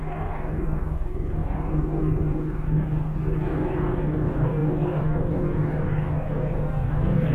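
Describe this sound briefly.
Multirotor drone's propellers and motors humming steadily.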